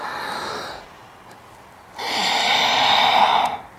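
A woman breathing audibly through the nose during a yoga breathing cycle. A faint breath trails off in the first second. After a short pause comes a louder, steady exhale lasting about a second and a half as she rounds her back.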